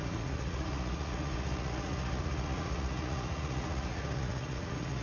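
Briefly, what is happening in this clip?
Ursus tractor's diesel engine running steadily, heard from inside the cab, as it pulls a seedbed cultivator across tilled soil.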